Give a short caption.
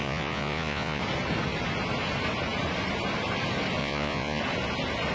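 A mass of rounded river stones sliding and rattling down a sloped concrete chute in a steady, unbroken rumble.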